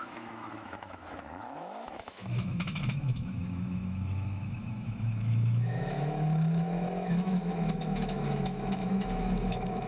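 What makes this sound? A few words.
car engine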